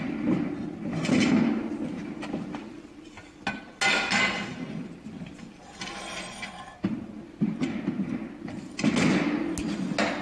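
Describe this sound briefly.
Metal knocks and clanks of an air bike's steel handlebar arm tube being fitted onto the frame, a series of separate knocks.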